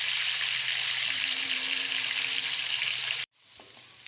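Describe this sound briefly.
Potato wedges sizzling in hot oil in a wok, frying until brown, while a slotted spatula stirs and turns them.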